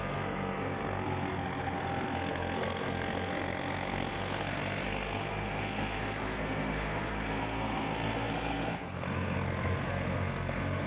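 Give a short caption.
Fiat 480 tractor's diesel engine running steadily at working speed, driving a wheat thresher through its PTO shaft, with black exhaust smoke showing it is under heavy load.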